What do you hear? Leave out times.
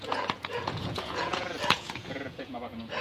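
Hooves of a pair of draught horses clip-clopping on a concrete road.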